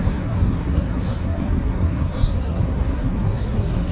In den Kleingärten rund um das Nagelhaus, einer der letzten Liegenschaften aus dem 19. Jahrhunderts in diesem Stadtgebiet, haben sich Städter niedergelassen: Stadtvögel, ihr Gesang ist ohrenbetäubend. Stadtvögel singen lauter als Landvögel, darüber kann hier kein Zweifel bestehen. Der Verkehrslärm der viel befahrenen Ausfallstrasse ist in längeren Perioden rhythmisiert, gegeben durch die Phasen der Ampeln. Keine Grüne Welle. Plötzlich surrt eine fette Fliege durch das Klangbild.
Art and the City: Pierre Haubensak (Netz, 2011)